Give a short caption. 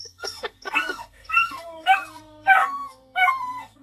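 Bluetick Coonhound puppy howling.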